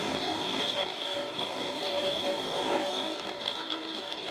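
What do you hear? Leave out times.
Shapeoko 2 CNC router milling a wooden block.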